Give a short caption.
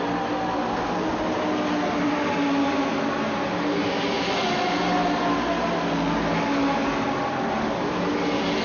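A pack of GT3 race cars (Audi R8, BMW Z4, McLaren MP4-12C, Ferrari 458) passing one after another at racing speed, several engine notes overlapping and sliding in pitch as each car goes by.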